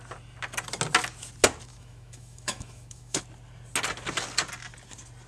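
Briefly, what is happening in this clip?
Irregular knocks and clatter of things being handled and carried, over a steady low hum.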